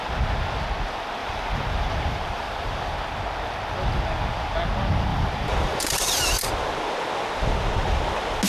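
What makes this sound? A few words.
river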